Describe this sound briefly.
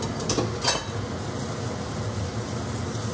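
Kitchen range hood vent fan running with a steady, fairly loud whoosh, described as a bit noisy.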